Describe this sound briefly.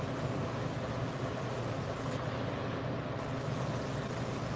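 Airbrush spraying paint onto model kit parts: a steady hiss of air over a low hum.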